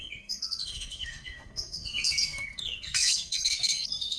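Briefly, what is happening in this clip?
Oriental magpie-robin (kacer) singing: a fast string of varied high whistles, sweeps and chattering notes with short gaps.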